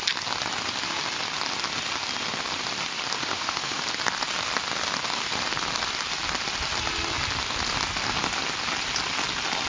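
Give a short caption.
Steady rain falling on a rooftop garden, on the leaves of potted plants and the wet roof floor.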